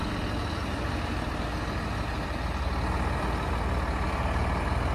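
Scania T-cab tipper lorry's diesel engine running as the lorry pulls away, a steady low rumble.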